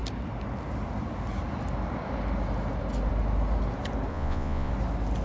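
Low, steady rumble of vehicle noise, swelling louder from about two and a half seconds in, with a few faint sharp clicks.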